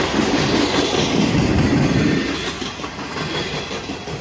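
Freight train cars, tank cars and then enclosed autorack cars, rolling past at speed on steel wheels. The noise swells to its loudest about two seconds in, then eases off a little.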